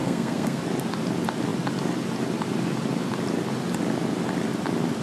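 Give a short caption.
Kitten purring faintly and steadily while it sucks on a person's finger for comfort.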